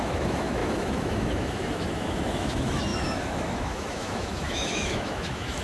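Sea surf washing on a pebble beach, with wind buffeting the microphone. A gull gives a short call about five seconds in.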